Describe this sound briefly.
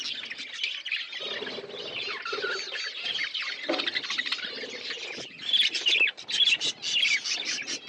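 Budgerigars chirping and chattering, many quick warbling and scratchy calls overlapping without pause.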